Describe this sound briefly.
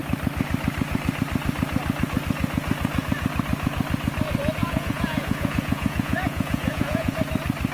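Kubota walking tractor's single-cylinder diesel engine running steadily with an even firing beat, its cage wheels churning in deep paddy mud where the tractor is stuck.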